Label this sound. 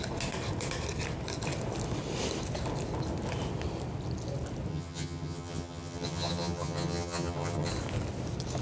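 knife cutting fish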